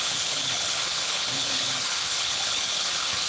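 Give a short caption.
Angle grinder mounted in a cut-off saw stand, running free at full speed with no load: a loud, steady high-pitched whine and hiss.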